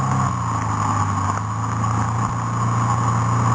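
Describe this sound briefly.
A vehicle engine running under way, heard from on board. Its note steps down and up several times as it changes speed and gears.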